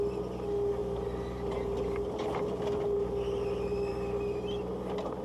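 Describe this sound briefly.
Bobcat compact excavator's diesel engine running steadily with its hydraulics working the boom and bucket as it digs wet mud. Three sharp knocks come through the drone.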